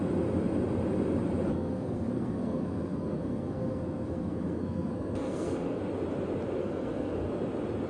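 Steady roar of airflow and jet engines heard from inside a tanker aircraft during mid-air refuelling of an F-16. A faint steady hum runs through the first half, and a brief hiss comes about five and a half seconds in.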